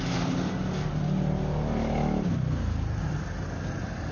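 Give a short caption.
Motor vehicle engines running close by, a steady low hum that swells and eases.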